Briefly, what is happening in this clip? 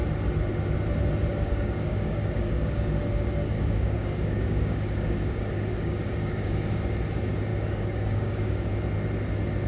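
Steady mechanical hum of a quay crane's hoist and trolley machinery.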